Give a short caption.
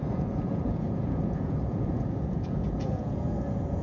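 Steady cabin roar of an Airbus A320-family jet airliner, engines and rushing airflow heard from a window seat during the climb after takeoff.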